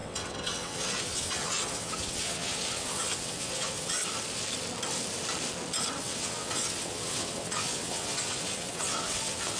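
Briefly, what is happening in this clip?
Garlic fried rice with egg sizzling on a hot teppanyaki griddle while steel spatulas chop and turn it, with frequent sharp taps of metal on the plate.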